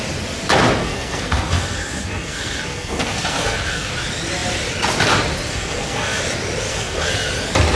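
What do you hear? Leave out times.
GT12 1/12-scale electric RC cars racing on a carpet track.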